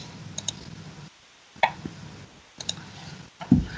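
A few faint, sharp clicks over a low steady hum: a quick pair about half a second in, then single clicks near two and three seconds, and a soft low thump just before the end.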